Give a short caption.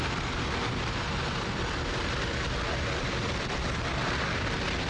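J-2X hydrogen-oxygen rocket engine firing on a test stand: a steady, deep, continuous rushing noise.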